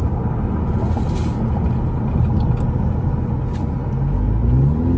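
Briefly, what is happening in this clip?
Car engine and tyre rumble heard from inside the cabin while driving.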